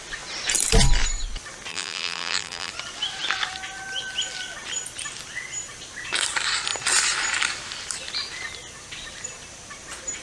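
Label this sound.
camp stove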